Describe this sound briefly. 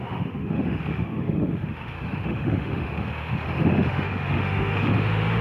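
Diesel farm tractor engine running under load while it pulls a disc harrow through ploughed soil, with wind rumbling on the microphone. The engine sound swells and fades as the tractor moves. It drops abruptly to a quieter level a little after the three-quarter mark.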